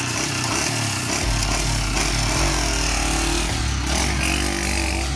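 Motorcycle engine running, its pitch rising and falling as it revs and the bike pulls away.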